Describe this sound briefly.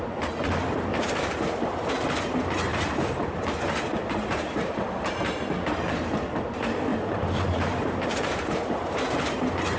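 Train wheels running over rail joints in a steady, regular clickety-clack.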